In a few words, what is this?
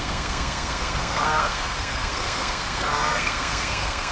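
goose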